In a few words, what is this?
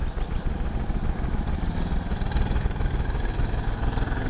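minibike engine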